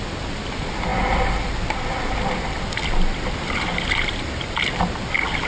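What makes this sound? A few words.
water lapping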